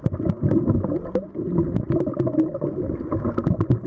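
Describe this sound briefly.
Underwater recording of a scuba diver's exhaled air bubbling out of the regulator.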